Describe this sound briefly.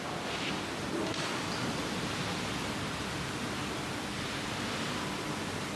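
A steady, even hiss with a faint low hum runs under a pause with no speech, broken by a few soft knocks.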